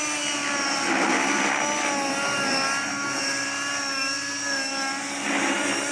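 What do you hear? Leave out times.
Align T-Rex 600 radio-controlled helicopter in flight.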